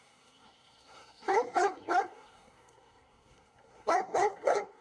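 Gordon Setter barking: two quick runs of three barks each, about one and a half seconds in and again near the end.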